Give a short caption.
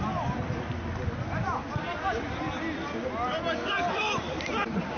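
Distant, untranscribed voices of football players and spectators calling out and talking, coming and going in spells, over a steady outdoor background, with a few short sharp knocks.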